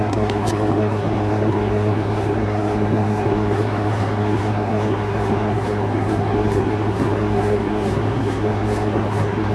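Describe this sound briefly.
Steady mechanical hum, a low drone with a higher steady tone above it, unchanging throughout, with a few faint light ticks.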